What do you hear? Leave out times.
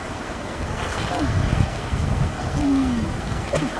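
Shallow stream water sloshing and splashing as a person wades and rinses a large freshwater mussel in it.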